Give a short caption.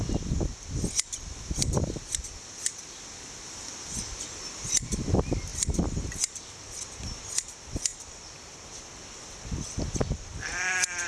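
Hand blade shears snipping through a Shetland sheep's fleece in a run of sharp clicks, with low thumps of handling.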